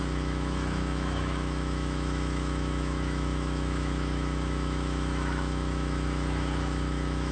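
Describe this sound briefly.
Gas-engine pressure washer running steadily, its spray hissing.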